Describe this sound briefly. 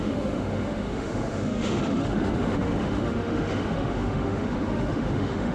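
Sokolniki retro metro train pulling away from a platform.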